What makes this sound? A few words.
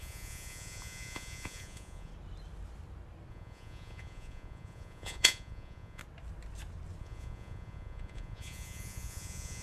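electric screwdriver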